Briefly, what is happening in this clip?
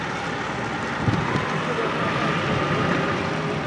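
Fire engine driving slowly away, its engine running steadily.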